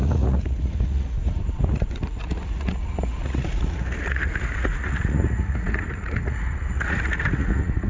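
Wind buffeting the microphone with a steady low rumble, over the small knocks and clatter of items being packed into a plastic tackle box. A plastic bag crinkles, most clearly about four and a half seconds in and again near the end.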